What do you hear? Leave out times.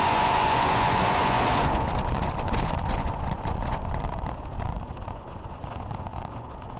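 Mud-bog 4x4 truck engine at full throttle, loud enough to overload the recording.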